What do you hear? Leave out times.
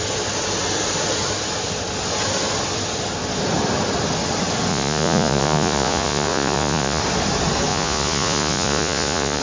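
Hot-water pressure washer jet spraying a truck's underside and wheels.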